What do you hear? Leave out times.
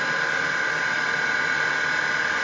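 Plastic pipe extrusion line machinery running: a loud, steady drone with several steady whining tones.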